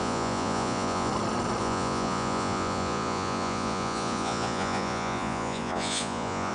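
KitchenAid food processor motor running steadily, its blade whirring through garlic, lemon juice and oil as the toum emulsifies. A few light clicks come about four and a half to six seconds in.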